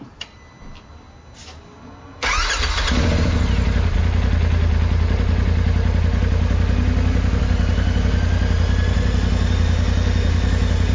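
Polaris RZR Pro XP's 925cc parallel-twin engine started just after an oil change: a few quiet clicks, then about two and a half seconds in it cranks briefly and catches, settling into a steady idle.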